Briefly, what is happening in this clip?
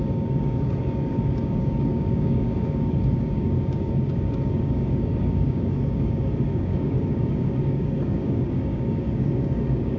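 Airliner cabin noise in flight: a steady rumble of engines and rushing air with a faint steady whine.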